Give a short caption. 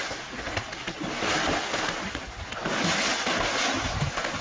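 People swimming and splashing in an outdoor pool.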